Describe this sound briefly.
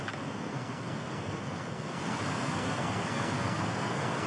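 White water of a rocky mountain stream rushing and tumbling over small waterfalls, a steady noise that gets louder and quieter a few times.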